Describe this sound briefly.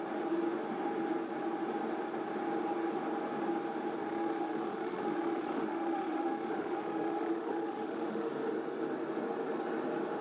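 Haas SL30 Big Bore CNC turning center running a program with its spindle turning: a steady, unbroken machine hum with several held tones.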